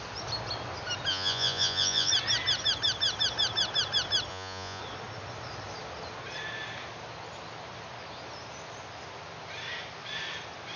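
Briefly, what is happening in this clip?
Birdsong: several birds chirping and trilling.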